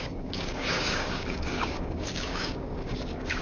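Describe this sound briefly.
Close-up eating sounds of a person chewing and biting into braised pork head adobo, with scattered short mouth clicks and smacks.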